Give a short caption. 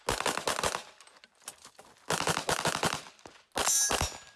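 Pistol fired in about seven rapid strings of several shots each, with short pauses between strings as the shooter moves to new positions. A brief metallic ring follows a couple of the strings.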